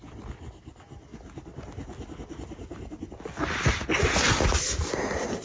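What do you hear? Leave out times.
Graphite pencil shading on paper, picked up by a phone lying face down on the table.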